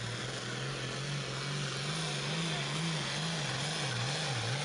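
Pulling tractor's diesel engine running flat out as it drags the weight-transfer sled, its pitch wavering up and down about twice a second and growing louder. Its pitch falls sharply near the end.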